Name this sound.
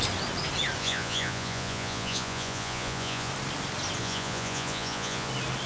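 birds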